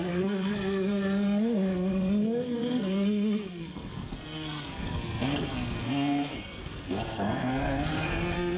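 Motorcycle engine revving hard under load. Its pitch climbs and drops back several times as the rider shifts and rolls off the throttle, easing off twice for a moment.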